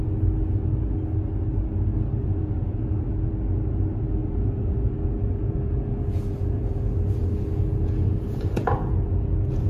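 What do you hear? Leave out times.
Steady low room hum with two steady tones, typical of a running ventilation fan.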